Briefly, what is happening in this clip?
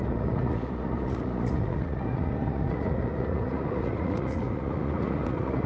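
Suzuki V-Strom 800DE's parallel-twin engine running at a steady, even speed while riding a dirt forest track, mixed with tyre and road noise and a few faint high ticks.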